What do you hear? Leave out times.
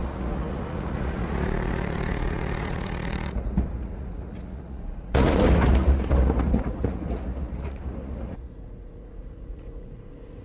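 A ceremonial gun salute.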